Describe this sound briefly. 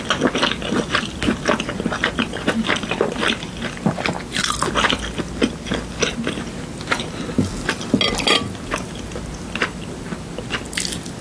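Close-miked chewing and crunching of a thick pizza slice topped with bacon and fried hash browns, in dense irregular bites.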